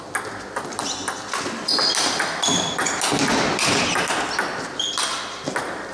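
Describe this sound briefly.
Table tennis rally: the celluloid ball clicking back and forth off the rubber paddles and the table in quick succession. Short high squeaks come from the players' shoes on the wooden floor.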